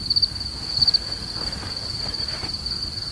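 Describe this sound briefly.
Field crickets chirping in a steady, regular rhythm, a high, even trill.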